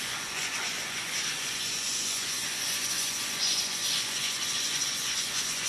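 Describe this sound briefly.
Opolar handheld electric air duster (a 33,000 RPM battery blower) running continuously, a steady high whine over a loud rush of air as it blows dust out of a graphics card's cooler. The level dips and swells slightly as the nozzle moves.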